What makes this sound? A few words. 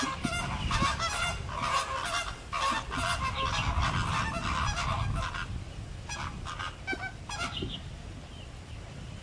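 flamingo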